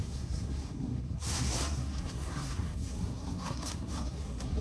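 Rustling and scraping of baby clothes and a diaper being handled during a change, with a brief louder rasp about one and a half seconds in, over a steady low hum.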